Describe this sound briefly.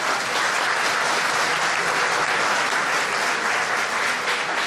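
Audience applauding.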